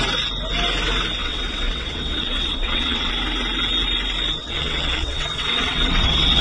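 A steady hiss under a continuous high-pitched alarm tone that grows stronger near the end.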